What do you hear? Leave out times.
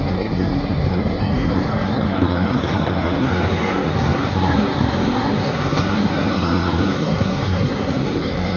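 Caterpillar 320D hydraulic excavator's diesel engine running steadily under load as it digs dirt and swings to load a dump truck.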